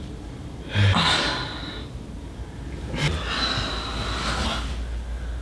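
A man and a woman breathing hard and sighing, out of breath: a voiced sigh about a second in, a sharp click just past halfway, then a long breathy exhale.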